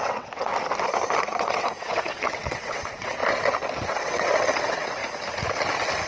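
Plastic toy dump truck pushed by hand through a shallow muddy puddle: water sloshing and splashing around its wheels, with many small clicks and rattles from the plastic toy.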